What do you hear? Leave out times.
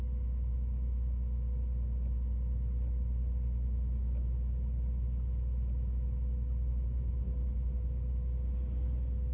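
A vehicle's engine and road noise heard inside the cab while cruising on a highway.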